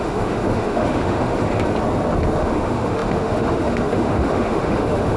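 Golf cart driving along a paved cart path: a steady low rumble from the cart and its tyres, with wind noise on the microphone.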